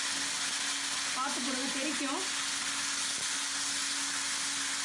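Boiled vegetables and their cooking water going into hot coconut oil in a kadai, sizzling loudly and steadily as they are stirred in. There is a single sharp knock about three seconds in.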